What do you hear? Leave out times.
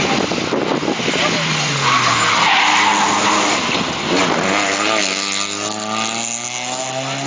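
Rally car engines revving hard through gear changes as they drive the stage, the engine pitch climbing and dropping sharply again and again. Among them is a BMW 3 Series rally car accelerating through the corner.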